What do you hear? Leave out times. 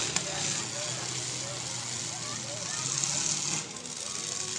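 Demolition derby car engines running and revving.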